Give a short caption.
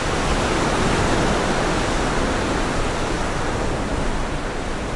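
Ocean surf.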